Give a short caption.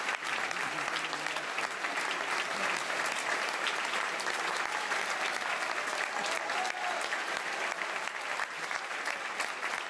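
Theatre audience applauding during a curtain call: dense, steady clapping that holds at the same level throughout.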